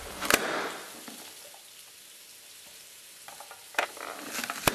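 Hand vegetable chopper cutting vegetables: a sharp clack with a crunchy burst about half a second in, then two more clacks with bursts near the end, and a faint hiss between them.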